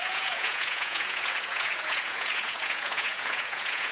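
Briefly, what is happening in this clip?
Studio audience applauding, a dense, even spell of clapping.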